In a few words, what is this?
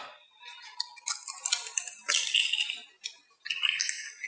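egg cracking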